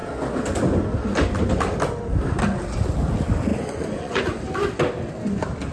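Skateboard rolling on concrete, its wheels rumbling steadily, broken by sharp clacks and knocks of the board and trucks striking the ground, several times.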